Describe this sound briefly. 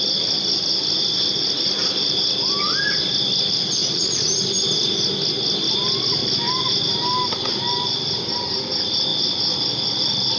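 Steady insect chorus, a continuous high-pitched trilling at several pitches, with faint short chirps recurring over it.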